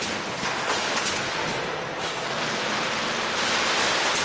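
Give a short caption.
Wire mesh fence welding machine running.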